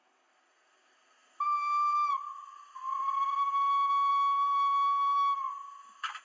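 Zimo sound decoder in an O-16.5 model Manning Wardle steam locomotive sounding its steam whistle: a short toot about one and a half seconds in, then a long steady blast of about three seconds, over a faint steam hiss. A few sharp clicks start near the end.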